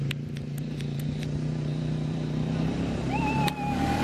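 Four-wheeler ATV engine running steadily as the quad drives across the grass toward the listener. There are a few light clicks in the first second and a half, and a long, high held tone comes in a little over three seconds in.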